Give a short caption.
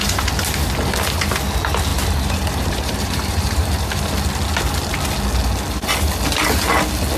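Black pepper sauce crackling and bubbling in a cast-iron skillet over a gas burner.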